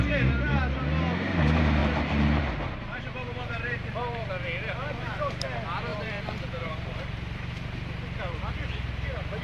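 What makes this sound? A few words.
SUV engine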